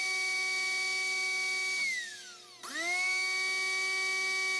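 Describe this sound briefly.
Pancake motor armature spinning at about 19 volts in a slot-car mule chassis, a high-pitched electric motor whine.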